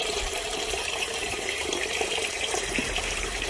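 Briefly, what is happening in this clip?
Small stream flowing steadily, an even rushing and trickling of water.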